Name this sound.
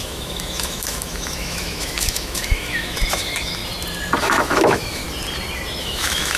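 bellows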